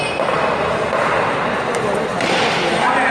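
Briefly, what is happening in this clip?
Several sharp single knocks of a ball striking the hard floor of an indoor sports hall, over the echoing voices of players.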